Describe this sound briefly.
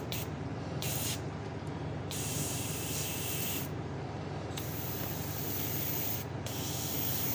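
Airbrush spraying paint in hissing bursts as the trigger is worked: several short spurts.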